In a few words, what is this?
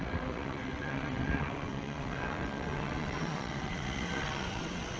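train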